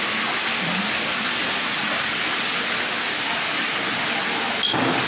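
Steady background hiss; about four and a half seconds in, a short clatter with a brief metallic ring, then a smaller click just after.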